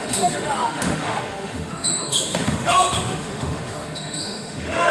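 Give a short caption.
Live basketball play in a school gym: a basketball bouncing on the hardwood court, sneakers squeaking, and players and spectators calling out now and then, all echoing in the hall.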